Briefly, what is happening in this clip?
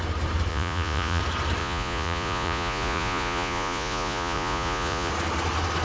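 1993 GMC Jimmy's 4.3-litre V6 idling steadily with a low, even hum.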